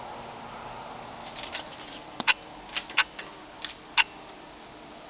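A tortoiseshell cat's paws and claws tapping and clicking on a computer desk as she walks across it: about seven sharp clicks over two and a half seconds, starting near the middle, over a faint steady hum.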